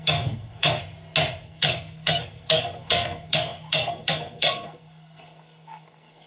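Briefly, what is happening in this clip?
Hammer striking a cold chisel to cut through a rusty steel shackle held in a bench vise.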